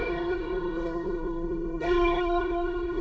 Chaumont-Gistoux, Belgique - Chaumont bells
Small recording of the Chaumont bells at five.
15 August 2016, 16:59